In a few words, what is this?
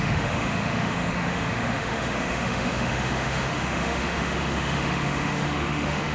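freight train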